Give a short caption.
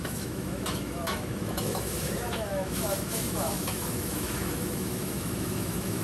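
Stir-frying in a steel wok over a high gas flame: food sizzling while a metal ladle scrapes and knocks against the wok at irregular intervals, over a steady low rumble.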